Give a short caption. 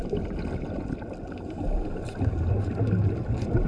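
A scuba diver breathing through a regulator underwater.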